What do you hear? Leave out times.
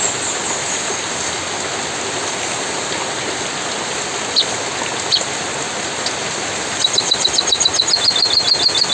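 White-headed munia singing: a few single sharp notes.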